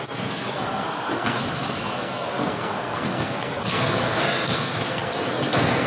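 Sharp, echoing smacks of a racquetball in an enclosed court: a loud one about a third of half a second in, a fainter one a little later, and another about three and a half seconds in.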